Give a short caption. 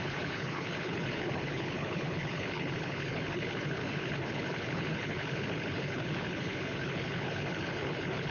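Diesel generator engine running steadily, turning the battery-charging alternator, with a steady high whine over the engine sound.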